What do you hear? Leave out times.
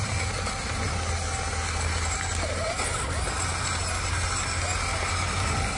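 Huina remote-control excavator working: a steady low hum with the whir of its motors, the pitch shifting now and then as the arm and tracks move.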